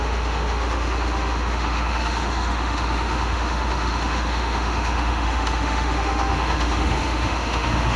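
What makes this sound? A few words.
tractor engine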